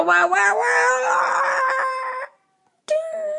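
A person's drawn-out vocal cry, wavering at first and then rising in pitch for about two and a half seconds before cutting off. It is followed by a shorter steady vocal note about three seconds in.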